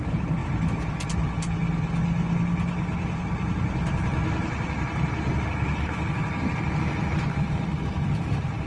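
Water-tanker truck's engine running steadily under load as it climbs a rough, rocky dirt road, heard from inside the cab, with a few light knocks and rattles from the jolting ride.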